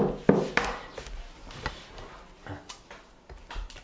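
Hen's eggs being cracked against a bowl: a few sharp taps in the first second, then lighter clicks as the shell is pulled apart.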